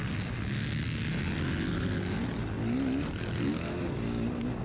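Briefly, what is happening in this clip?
KTM motocross bike engine revving hard and easing off again and again as it is ridden round a dirt track, with other dirt bikes running close by.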